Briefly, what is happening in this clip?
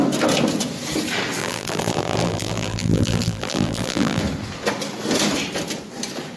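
Irregular clicks, knocks and clatter of hand work inside an electrical distribution panel: tools, wires and panel parts being handled and terminal screws on an earth bar being driven with a screwdriver.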